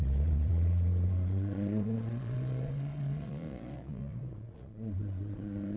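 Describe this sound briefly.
Chevrolet S10 pickup's stock four-cylinder engine driven hard through a manual gearbox.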